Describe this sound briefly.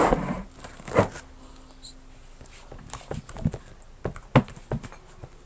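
Sticky homemade glue slime being stretched, squeezed and pressed by hand.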